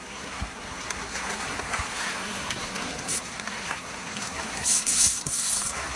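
Small boat on choppy lake water, with water lapping against the hull and wind rumbling on the microphone, under a faint steady low hum.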